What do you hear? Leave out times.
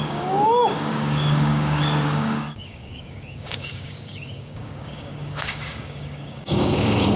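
Three sharp cracks of golf clubs striking the ball.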